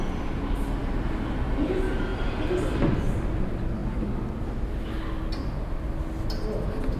Truro, Cornwall, UK - Inside Truro Cathedral
Footsteps inside Truro Cathedral recorded binaurally.